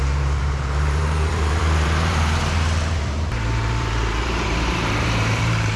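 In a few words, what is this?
tractor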